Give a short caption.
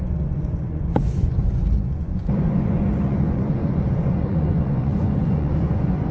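Road noise of a moving car heard from inside.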